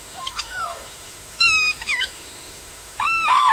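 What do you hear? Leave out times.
Sarus cranes calling.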